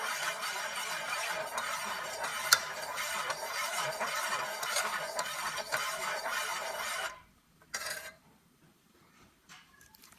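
Metal ladle stirring and scraping around an aluminium pot of energy drink being boiled down to make sugar, with a sharp clink about two and a half seconds in. The stirring stops abruptly about seven and a half seconds in, leaving only faint sounds and one brief knock.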